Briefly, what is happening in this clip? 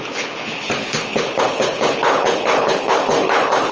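Two metal spatulas chopping and scraping on a frozen steel ice-cream pan, mixing chocolate wafer pieces into the ice cream base: a rapid run of metal clicks and clanks.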